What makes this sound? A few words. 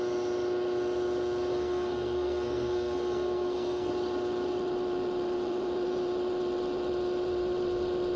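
drill press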